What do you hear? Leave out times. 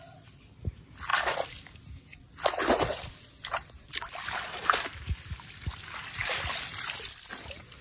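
Water splashing and sloshing in irregular bursts as a mesh net trap holding eels is rinsed by hand in shallow muddy water.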